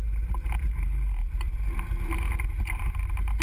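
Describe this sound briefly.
ATV engine running at trail speed under a heavy low rumble of wind and jolting on the mounted camera's microphone.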